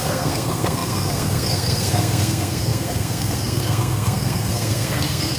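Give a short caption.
Outdoor ambience: short, faint high-pitched chirps repeating irregularly, over a steady low hum.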